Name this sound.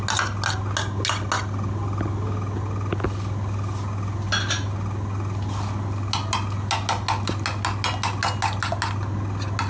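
whisking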